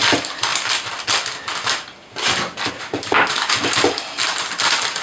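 Baking paper crinkling and rustling in irregular bursts, with soft taps, as hands press bread dough into a paper-lined loaf tin. There is a short lull about two seconds in.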